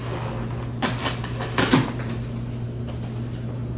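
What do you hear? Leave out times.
A few light clicks and knocks from a cardboard box being handled.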